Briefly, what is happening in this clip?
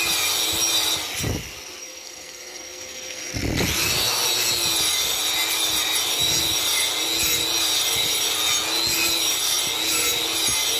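Electric angle grinder working a welded steel plate, with a wavering high whine over the rasp of the disc on metal.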